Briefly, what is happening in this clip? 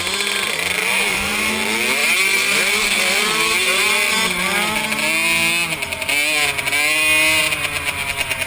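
Kawasaki KX65 two-stroke single-cylinder engine heard close up on board, revving hard as it pulls away. It climbs and drops in pitch again and again.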